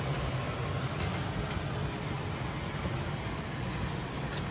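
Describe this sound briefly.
Steady low mechanical hum like a running fan.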